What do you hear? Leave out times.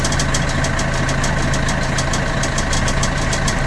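Heard from inside the cabin of a 1997 Scania CN113CLL bus: its Scania DSC 11.71 diesel engine idles steadily.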